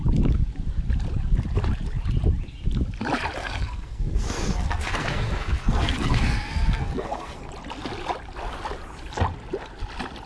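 Lake water splashing and sloshing against a camera held right at the water surface, with a low rumble and irregular bursts of splashing in the first few seconds and again around the middle, easing off near the end.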